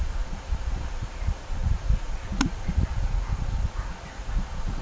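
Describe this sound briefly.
Handling noise as hands work a stretchy headband onto a silicone reborn doll's head: low, irregular bumps and rustling.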